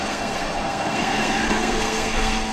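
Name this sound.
aircraft engine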